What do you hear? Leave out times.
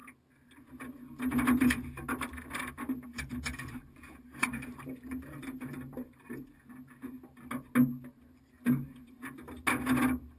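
Scattered knocks and clatter in a small aluminum fishing boat, over a steady low hum.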